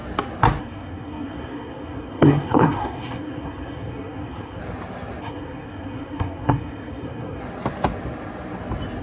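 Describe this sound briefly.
Scattered knocks and taps, about a dozen at uneven intervals with a few louder ones, as a small roller and hands roll and press air-dry clay flat on a tray.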